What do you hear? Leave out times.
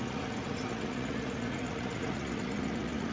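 Mercedes-AMG GT's twin-turbo V8 running at a steady idle just after a cold start.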